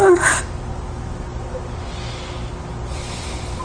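A woman gives a loud, short voiced gasp right at the start, then breathes out audibly twice, once about two seconds in and again near the end.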